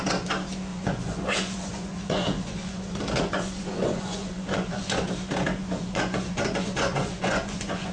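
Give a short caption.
Large steel scissors snipping through a paper pattern, a run of irregular crisp cuts with the paper rustling between them.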